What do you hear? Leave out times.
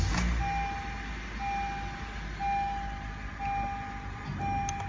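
Clicks and rattles with keys.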